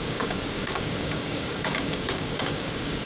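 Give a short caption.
Computer keyboard keys clicking as a short line of text is typed: scattered single keystrokes.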